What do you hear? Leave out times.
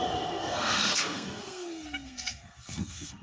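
Electric balloon pump blowing a latex balloon full.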